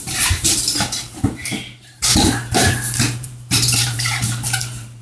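A kitten scrambling after a balloon on a hard floor: irregular taps, scuffs and bumps of paws and balloon, with a few louder knocks around the middle, over a low steady hum. The sound cuts off abruptly near the end.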